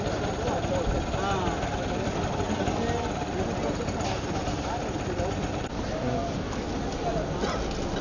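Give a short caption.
Indistinct chatter of many people talking at once over a steady low hum.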